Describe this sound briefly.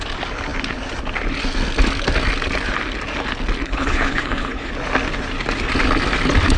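Mountain bike riding over a rocky trail: a continuous rush of tyre and trail noise with many sharp knocks and rattles as the bike hits rocks.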